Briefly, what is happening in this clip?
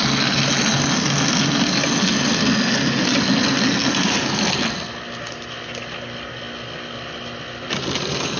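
Model trains and motorized Christmas village pieces running, a steady mechanical whir and clatter.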